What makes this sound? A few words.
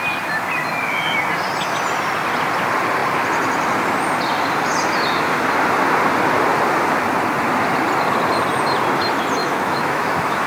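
birds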